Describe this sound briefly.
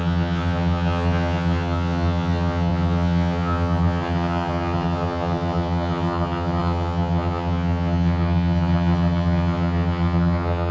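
BMW motorcycle engine running under way in city traffic, a low steady hum whose pitch shifts a few times as the throttle and gears change, over a constant rush of wind and road noise.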